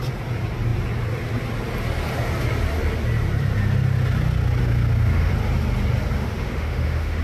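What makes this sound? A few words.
rumble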